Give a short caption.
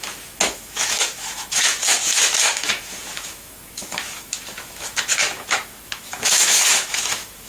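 Adidas sneakers stomping and grinding on a sheet of photo paper on a tile floor.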